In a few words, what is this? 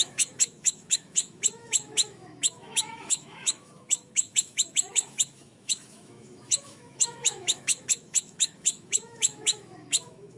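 bird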